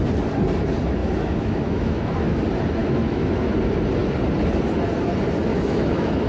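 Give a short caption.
New York City Subway C train running, heard from inside the car: a steady rumble of wheels on rail.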